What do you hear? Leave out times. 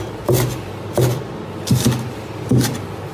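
Chinese cleaver chopping spring onion leaves on a plastic cutting board.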